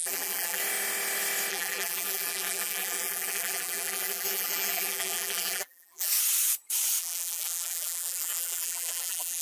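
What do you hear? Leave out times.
Compressed-air paint spray gun hissing steadily as it sprays silver paint onto motorcycle engine parts.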